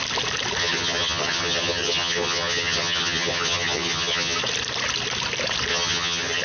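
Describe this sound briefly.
Small pond waterfall spilling steadily into a shallow pond: a continuous trickling, pouring splash of water.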